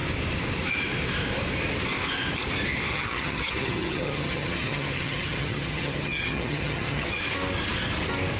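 Steady, loud rumble of a car ferry's engines under way, with a few brief high squeaks.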